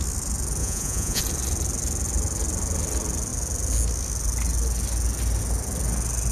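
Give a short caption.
Cicadas singing: a steady, high-pitched drone that does not let up, over a low rumble.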